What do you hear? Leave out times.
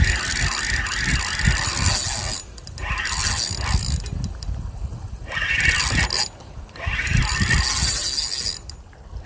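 Spinning fishing reel being cranked, its gears whirring in spells with short pauses, over a low rumble of handling on the microphone.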